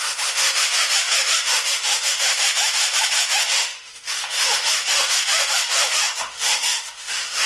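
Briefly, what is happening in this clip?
A stiff plastic-bristled scrub brush scrubbing a metal mesh range hood grease filter in rapid back-and-forth strokes.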